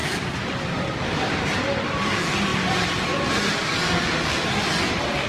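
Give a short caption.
A pack of motocross bikes racing around an indoor arenacross dirt track, their engines revving together without a break, heard inside the arena.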